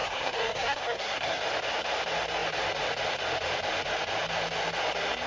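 Loud, steady radio static with a fast, even flutter running through it and faint low tones coming and going.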